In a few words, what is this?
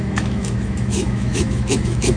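carving saw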